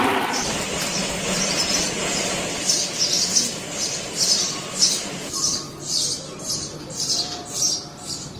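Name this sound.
welding arc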